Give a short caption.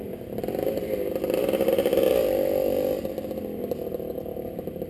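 Honda CR two-stroke dirt bike engine running at low revs as the bike rolls slowly over gravel, with a few knocks and clatters.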